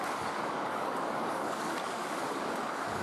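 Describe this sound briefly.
Ice hockey play in an indoor rink: a steady rushing noise of skates on the ice and the arena, with sticks and puck clicking now and then.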